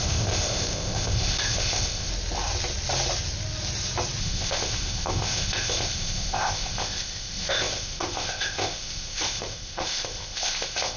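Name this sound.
frying pan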